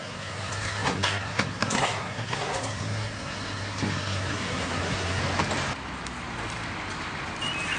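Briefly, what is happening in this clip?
Farm tractor's diesel engine running under load as it works its front loader, its pitch rising and falling with the revs.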